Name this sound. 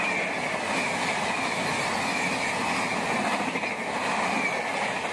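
train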